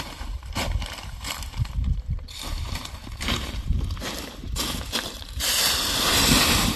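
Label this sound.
plastic sheeting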